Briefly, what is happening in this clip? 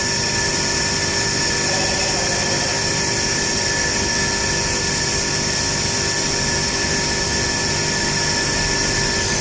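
A steady, high-pitched machine whine over an even hiss, unchanging in level.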